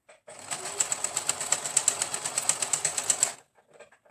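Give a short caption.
Domestic electric sewing machine stitching a hem in two runs.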